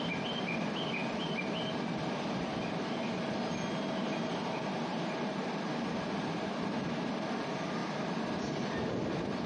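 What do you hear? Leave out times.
Steady hum of a Shinkansen train standing at a station platform.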